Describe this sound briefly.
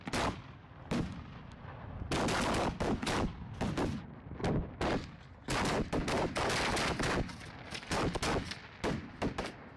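Fireworks display heard at close range: a dense, continuous barrage of rapid bangs from shells and mines going off one after another, with only brief gaps.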